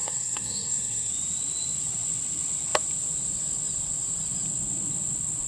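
Steady, high-pitched chorus of insects, with a single faint sharp click about halfway through.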